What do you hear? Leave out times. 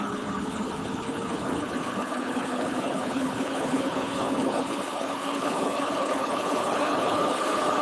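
E-bike's 2000 W rear hub motor whining under power.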